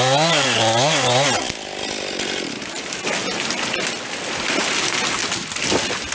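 A chainsaw revving up and down twice, then the crackling and snapping of a cut ash tree giving way, with its fall landing near the end.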